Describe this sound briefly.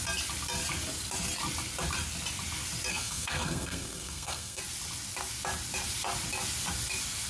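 Finely chopped onions sizzling in hot oil in an aluminium kadai while a metal spatula stirs them, scraping and clicking against the pan at an irregular pace.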